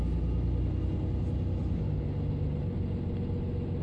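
Mercedes-Benz Citaro O530 LE bus's 12-litre OM457hLA six-cylinder diesel engine, heard from inside the passenger cabin, running loud and steady. About halfway through, its note steps down in pitch.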